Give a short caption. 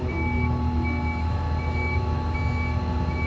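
A rotary-plate garbage truck's loading mechanism runs under engine-driven hydraulics: a steady engine drone with hydraulic whine whose pitch shifts a couple of times as the plate moves.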